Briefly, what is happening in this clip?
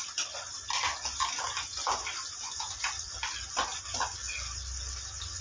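Tomato and roasted-onion paste sizzling as it fries in hot oil in a kadhai, a steady hiss with irregular crackles and pops.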